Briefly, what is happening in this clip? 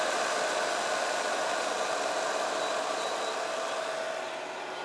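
Zero Breeze Mark 2 portable air conditioner running in boost mode.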